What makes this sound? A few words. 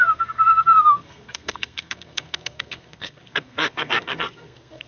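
whistling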